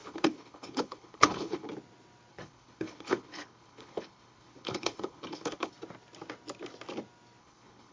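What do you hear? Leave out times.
Irregular light clicks and taps of a small N scale model log-loading ramp being pushed and pressed into place by hand against the layout scenery.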